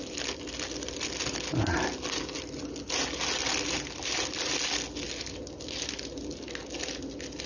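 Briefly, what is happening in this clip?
Plastic packaging wrap crinkling and tearing as it is pulled off, in irregular rustles.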